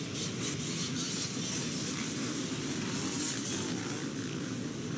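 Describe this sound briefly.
Several off-road motorcycle engines running and revving together in a dense, steady din.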